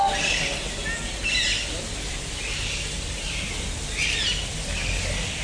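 Small birds chirping in short calls about once a second over a steady low background rumble, with a brief loud tone at the very start.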